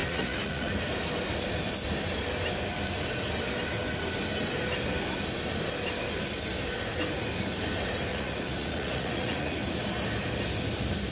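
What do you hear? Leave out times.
Freight train tank cars rolling past close by: a steady rumble of steel wheels on the rails with some high-pitched wheel noise.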